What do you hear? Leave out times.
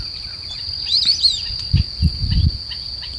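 Steady high-pitched drone of insects such as crickets.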